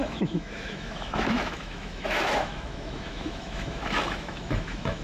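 Shovels scraping and turning a hand mix of wet concrete on the ground, in short rough strokes about one every second or so.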